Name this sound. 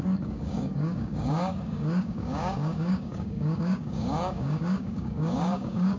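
car engine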